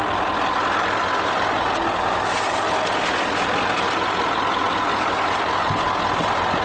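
1997 Ford Super Duty's Power Stroke diesel engine idling steadily, with a thin steady whine over it and a few light knocks about six seconds in.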